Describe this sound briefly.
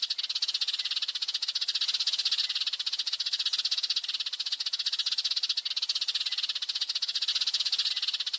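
A flock of sparrows chirping and chattering in a dense, overlapping chorus that never lets up. This is sparrow flock-calling, the sound used to draw other sparrows in.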